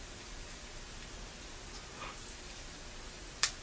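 Electrical tape being wrapped by hand around a small battery charge board: quiet handling over a steady low hiss, with one sharp click about three and a half seconds in.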